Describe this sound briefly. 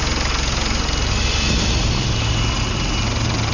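AgustaWestland AW-159 Wildcat helicopter hovering, its rotors and engines running steadily.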